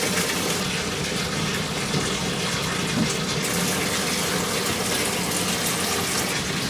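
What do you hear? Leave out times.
Bathtub tap running into the tub, a steady splashing hiss echoing off bare tile, picked up well off axis by a Shure Beta 58A dynamic microphone.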